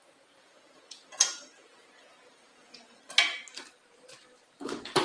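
A metal spoon clinking against a metal saucepan as oil is spooned into the pan: a few light clinks spaced out, then a quick run of louder knocks near the end.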